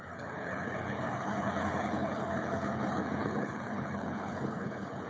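The diesel engines of the Cyclone-class patrol ship USS Hurricane, under way, give a steady low drone. It grows louder about half a second in and eases a little near the end.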